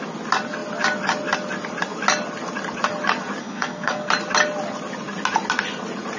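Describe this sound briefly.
A metal spoon stirs a creamy batter in a glass bowl, clinking and scraping against the glass in loose, irregular clusters of taps.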